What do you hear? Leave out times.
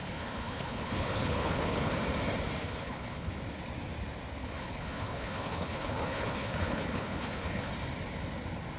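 Small ocean waves breaking and washing up a sandy beach.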